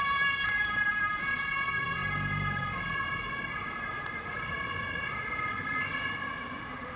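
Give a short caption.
German emergency vehicles' two-tone sirens (Martinshorn) passing, several overlapping, each alternating between two pitches.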